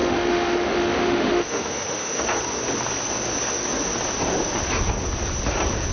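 Steady rushing air noise of ventilation equipment with no let-up. About one and a half seconds in, a cut changes it to a brighter hiss carrying a steady high whine.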